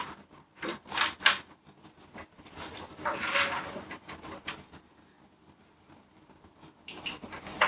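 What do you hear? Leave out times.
Bags and their straps being handled and hung on hooks inside a wardrobe cabinet.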